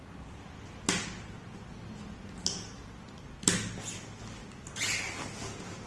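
Jigsaw puzzle pieces being handled and set down on a table: three sharp taps spread over a few seconds, then a softer scuff.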